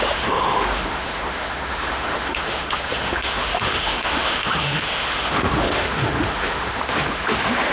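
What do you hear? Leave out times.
River water running steadily, with scattered light clicks over it.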